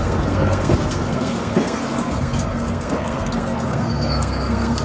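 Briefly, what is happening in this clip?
CNC lathe cutting a metal part under flood coolant: coolant spray hissing over the running spindle and cut.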